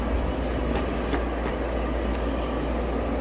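Steady low background hum with a faint hiss and a few soft ticks, no speech.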